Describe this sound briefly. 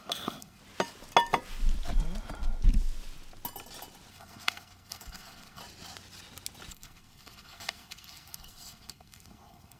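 Small handling sounds of pour-over coffee being made: scattered clicks and clinks of a stainless mug, a wire coffee dripper and a glass cup.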